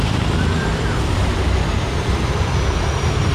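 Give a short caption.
Mercedes-Benz bus's rear diesel engine running, first idling with the engine hatch open, an engine the owner says still lacks power on climbs.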